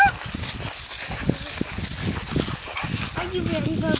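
A dog close by, giving short high-pitched whines at the start and again near the end, with low irregular rustling between.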